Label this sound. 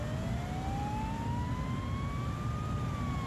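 siren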